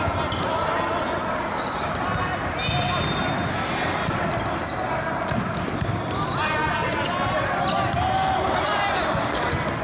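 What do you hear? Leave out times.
Din of a large hall during volleyball play: many voices and shouts from players and spectators, with repeated sharp smacks of volleyballs being hit and bouncing.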